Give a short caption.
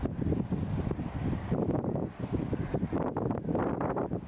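Wind buffeting the microphone in uneven gusts.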